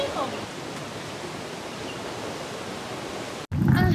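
Steady, even outdoor background rush with no distinct events, and a brief faint voice just after the start. It cuts off abruptly a little before the end.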